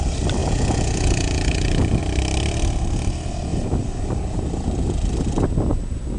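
Yamaha Raptor 700 quad's single-cylinder engine revving up and down as it spins donuts on sand, heard faintly from a distance under heavy wind noise on the microphone.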